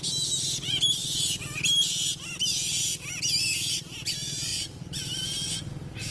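Variable flying foxes screeching during mating: a run of harsh, rasping squawks that come in bursts of about half a second to a second, some with a quick rise and fall in pitch, over a low steady hum.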